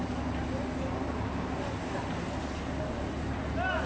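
Harbour waterfront field recording: a steady low motor rumble and traffic-like noise from boats and the shore, with faint distant voices.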